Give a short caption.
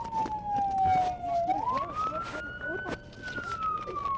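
Police siren on wail: its pitch slides slowly down, sweeps back up, holds briefly and slides down again, with scattered clicks and knocks underneath.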